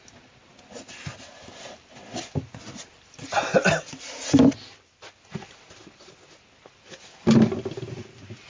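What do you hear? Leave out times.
Thin plywood panels being handled, folded up and taped into a box on a wooden workbench: scattered light wooden knocks and taps, with a few short, louder bursts of rubbing and tearing, like tape being pulled and pressed on.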